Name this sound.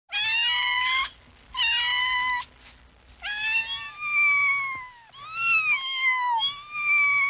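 cat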